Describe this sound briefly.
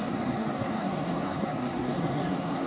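Steady drone from a red-and-white Kintetsu local electric train standing at the station platform, its onboard equipment running without the train pulling away.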